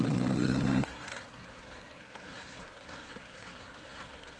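Motorcycle engine running at speed, its pitch rising slowly as it pulls, cut off suddenly about half a second in. After that, a much quieter steady background noise.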